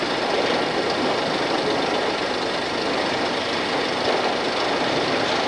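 Steady running noise of unloading machinery: crane and engine sound going on without a break.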